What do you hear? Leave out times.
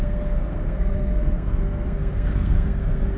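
Car driving, heard from inside the cabin: a steady low rumble of engine and tyres on the road, with a faint steady hum over it.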